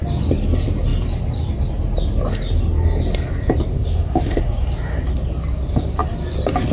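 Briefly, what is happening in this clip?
A wooden spoon stirring in a clay pot of hot soup, knocking against the pot a handful of times, with small birds chirping steadily in the background.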